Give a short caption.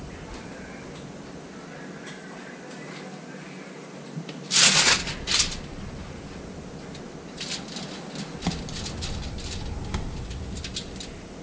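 Handling noises at a kitchen counter: aluminium foil crinkling as a whole fish is lifted and moved on a foil-lined sheet pan, with a few light clicks and knocks.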